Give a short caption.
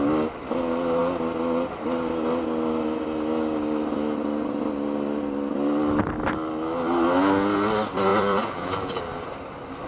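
Enduro motorcycle engine working hard over rough dirt track. The revs rise and fall over and over as the throttle is opened and eased, and it drops off briefly a few times. Occasional thuds come through as the bike hits bumps.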